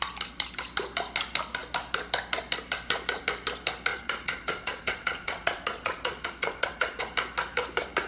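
Two eggs being beaten by hand in a small bowl, the utensil clicking against the bowl in a fast, even rhythm of about six strokes a second.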